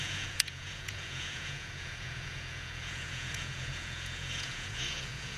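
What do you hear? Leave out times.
Sport motorcycle engine running at a steady cruise, with wind and road noise from riding on a wet road.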